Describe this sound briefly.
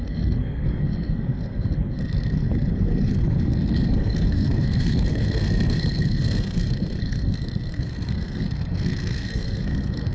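Steady low rumble of engine and road noise from a vehicle driving along a city road.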